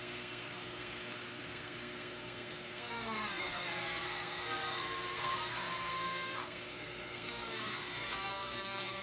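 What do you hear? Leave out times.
Handheld rotary micromotor drill (a 30,000 RPM manicure drill) with a diamond bur engraving deep stripes into a metal fork. Its whine sags in pitch and recovers again and again as the bur bites into the metal, over a gritty grinding hiss.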